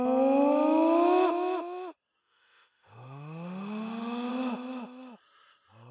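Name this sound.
man's voice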